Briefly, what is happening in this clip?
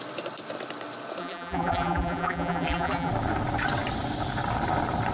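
Kitchen utensils clinking and tapping against glass bowls as food is mixed and an egg mixture is beaten.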